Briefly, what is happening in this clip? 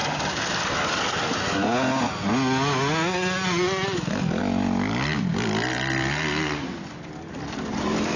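Motocross bike engines revving through a bend, rising and falling in pitch as the riders open and close the throttle, one bike after another.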